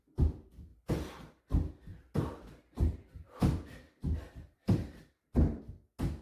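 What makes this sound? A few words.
footsteps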